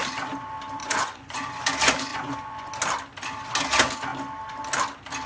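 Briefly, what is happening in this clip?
Semi-automatic gyoza dumpling-making machine running.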